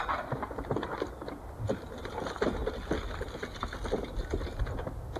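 Icicles along a roof edge being struck and broken off with a long wooden pole: a quick, irregular run of sharp clinks, cracks and knocks as the ice snaps and falls.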